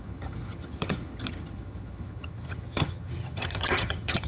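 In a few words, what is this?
card pack wrapper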